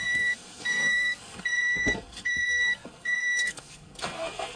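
A car's dashboard warning chime beeping evenly, five beeps of about half a second each. Near the end, the starter cranks the Subaru Impreza WRX STI's turbocharged flat-four engine.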